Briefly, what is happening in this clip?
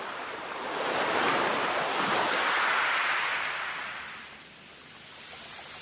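Small waves breaking and washing up a shingle beach.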